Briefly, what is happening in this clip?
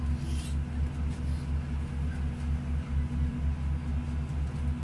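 Steady low hum and rumble inside a bus rolling slowly alongside a station platform, with an even low pulsing.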